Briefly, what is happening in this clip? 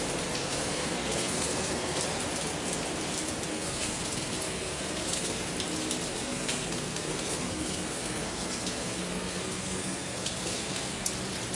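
Steady heavy rain, with many separate drop hits.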